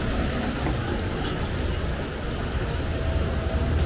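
City street ambience: a steady low rumble with a few faint scattered clicks.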